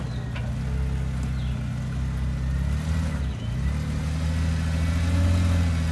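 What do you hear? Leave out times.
Jeep Wrangler engine crawling up a rocky ledge at low revs.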